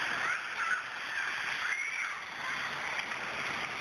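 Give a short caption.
Floodwater rushing and sloshing in a steady, even wash of noise.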